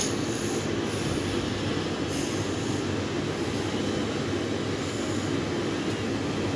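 Tumble dryer running in its drying phase, with a steady low rumble and hum from the turning drum.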